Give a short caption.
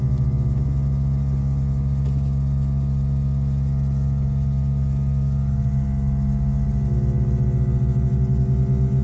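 Steady low hum of a vehicle heard from inside the cabin while driving, with a fast even pulse.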